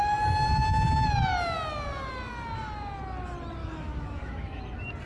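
A motor-driven siren sounding once: it winds up quickly to a steady high pitch, holds for under two seconds, then winds down slowly over about four seconds.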